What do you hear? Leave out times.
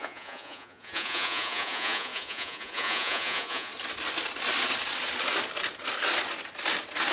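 Close handling noise: scattered sharp clicks and taps.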